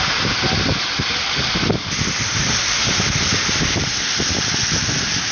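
Heavy rain falling on a city street, a steady hiss, with cars driving through the wet road, and many short low thumps of wind and drops against the microphone. The hiss changes abruptly about two seconds in.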